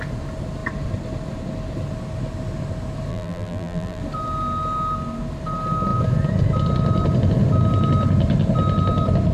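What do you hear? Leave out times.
Caterpillar D5 crawler dozer's diesel engine running steadily as it works.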